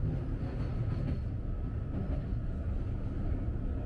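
Boston MBTA Red Line subway train running through the tunnel: a loud, steady rumble of wheels and running gear with a thin steady whine above it, and a brief faint higher squeal about a second in.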